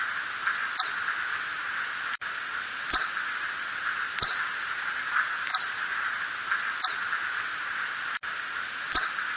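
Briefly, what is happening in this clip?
Red bat (Myotis rufoniger) echolocation calls.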